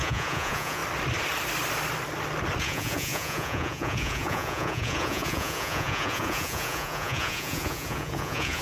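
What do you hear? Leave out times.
Wind buffeting the microphone over the rush of sea water around a small fishing boat's hull.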